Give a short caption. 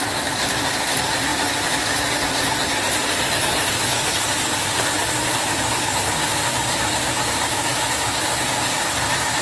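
Motor-driven LEGO Technic multi-cylinder engine model running: a steady whirring clatter of plastic pistons, gears and the electric drive motor.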